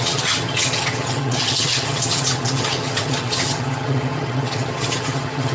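Foil booster-pack wrapper of a Pokémon TCG Battle Styles pack crinkling and tearing as it is opened, a quick run of sharp crackles that dies away after about four seconds.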